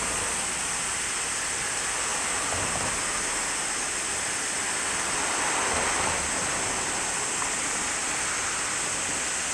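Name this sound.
small waterfall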